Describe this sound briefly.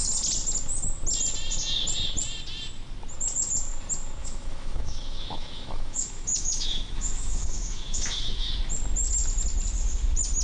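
Forest birds chirping and singing: a steady stream of short high chirps and downward-sliding whistles, with a few trills.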